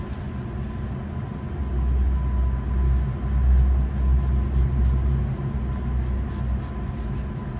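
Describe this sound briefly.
Graphite pencil shading on a sheet of paper, with scratchy strokes over a steady low background rumble and a faint hum.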